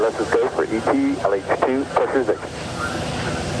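Speech: a person's voice talking, with a short pause near the end.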